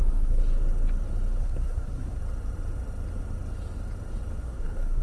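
Steady low rumble of a car's cabin while it creeps forward in slow traffic, as picked up by a dashcam microphone, with a faint click about a second in.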